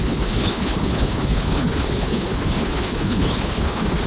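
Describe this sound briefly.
Steady high insect trilling, like meadow crickets or grasshoppers, over a low steady rush of falling water.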